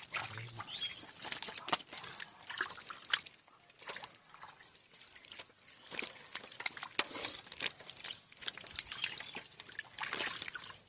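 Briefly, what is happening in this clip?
Hands and feet working through shallow muddy water and soft mud, making irregular squelches, slaps and small splashes.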